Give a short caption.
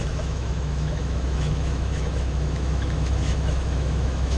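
Cummins ISX diesel of a 2012 Kenworth W900L heard from inside the cab while the truck drives along, a steady deep engine drone with road noise.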